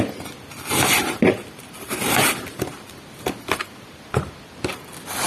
Sound effects > Objects / House appliances
Chopping an apple into wedges on a chopping board